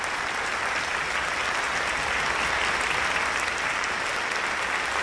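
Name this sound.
audience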